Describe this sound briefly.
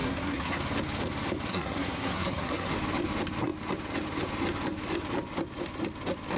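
Homemade jaw crusher running under power, its jaws crushing a chunk of concrete with repeated cracking and crunching over a steady engine drone.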